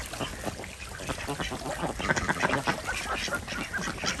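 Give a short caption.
A flock of domestic ducks quacking.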